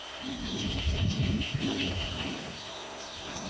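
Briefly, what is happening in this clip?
Small birds chirping and twittering in the background.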